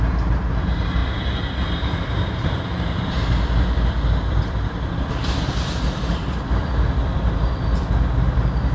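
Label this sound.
freight train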